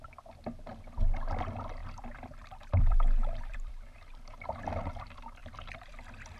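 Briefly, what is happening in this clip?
Water lapping and splashing against a plastic kayak hull as it is paddled along. Six dull low thumps come in three pairs, the loudest sounds here.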